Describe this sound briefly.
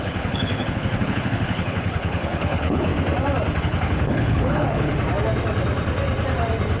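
People talking over a steady engine hum.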